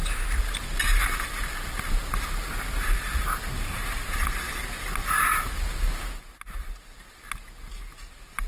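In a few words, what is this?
wind noise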